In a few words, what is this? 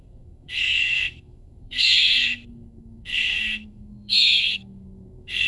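baby bird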